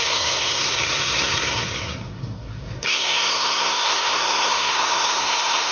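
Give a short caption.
Electric drill spinning a wire cup brush against a rusty motorcycle exhaust pipe to strip the rust: a steady high whine with a scratchy hiss.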